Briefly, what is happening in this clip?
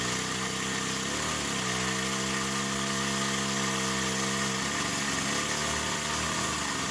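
Hydraulic drive of a homemade 1/8-scale Cat 390F RC excavator running with a steady whine.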